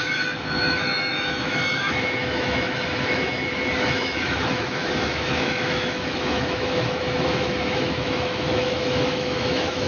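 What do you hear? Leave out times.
Automatic double-end saw-and-milling machine (ECT-86A, crawler 'tank' feed) running. Its saw and cutter-head motors give a steady multi-tone whine and hum over dense mechanical noise as panels are fed through and trimmed.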